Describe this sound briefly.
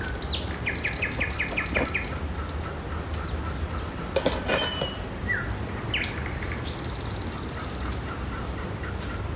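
Songbirds chirping and trilling in short, repeated phrases, with a faint steady low hum underneath for part of the time.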